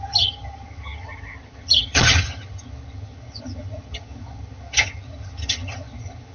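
A Gamo Big Cat 5.5 mm spring-piston air rifle firing once: a single sharp crack about one and a half seconds in. Two fainter clicks follow near the end.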